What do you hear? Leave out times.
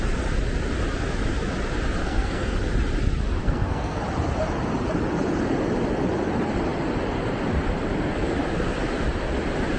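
Wind rumbling on the microphone over the steady wash of ocean surf.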